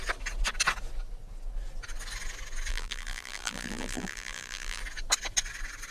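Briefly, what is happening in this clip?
Spine of a knife scraping down a new, thick ferrocerium rod, rasping off its black oxide coating so that the rod will spark. Two long spells of scraping with a short pause between.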